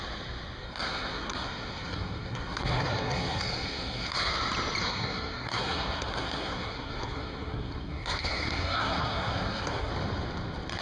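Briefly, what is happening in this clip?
Badminton doubles rally: racket strings striking the shuttlecock.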